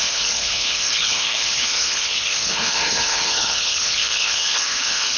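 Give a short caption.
Overhead-drive sheep shearing handpiece running steadily as it clips through the fleece, a continuous high buzzing hiss. Short animal calls sound over it again and again.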